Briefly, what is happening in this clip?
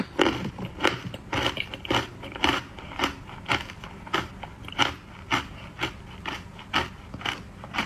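Hard ice coated in matcha powder being bitten and crunched between the teeth close to the microphone.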